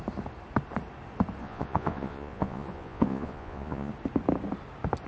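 Footsteps crunching in snow: a person walking, with irregular crunches several times a second.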